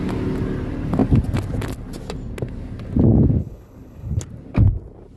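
A car engine idling with a steady low hum, then knocks and rustling as the phone is handled, and a loud thump about five seconds in.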